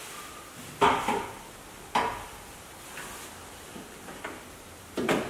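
Five short knocks and clicks of tail light parts being handled and pressed into place on a Porsche 911, the loudest about half a second in and near the end.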